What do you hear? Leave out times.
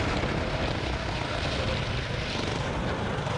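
Stage-two Tillotson 212cc single-cylinder four-stroke minibike engine with an aftermarket header pipe, running loud and steady under throttle while riding.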